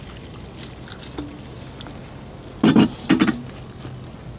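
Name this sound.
knife scraping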